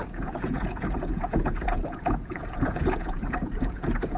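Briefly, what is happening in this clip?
Creek water splashing and lapping against a plastic kayak's hull as it moves downstream, a choppy run of small splashes.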